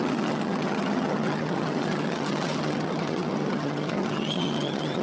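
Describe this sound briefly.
Wooden roller coaster train running along its track, recorded from on board.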